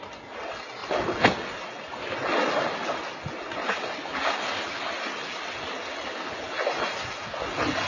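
A moose wading out of a shallow stream, water sloshing and splashing around its legs in uneven surges, with a sharp knock about one and a half seconds in.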